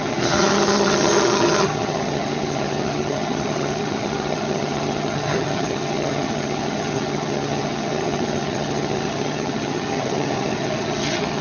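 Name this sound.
CNC lathe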